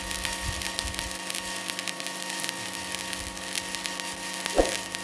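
Stick (SMAW) welding arc crackling steadily as a 2.4 mm electrode at about 85 amps runs a continuous bead on steel plate, the rod no longer sticking. A steady hum lies underneath, and there is one short pop about four and a half seconds in.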